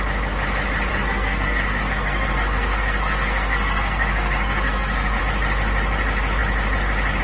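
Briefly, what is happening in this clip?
Humvee's 6.2-litre naturally aspirated V8 diesel idling steadily, with a steady high whine over the engine note.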